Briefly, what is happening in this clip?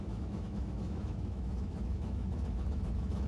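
Drag-racing Ford F-150's engine running at idle, heard from inside the cab.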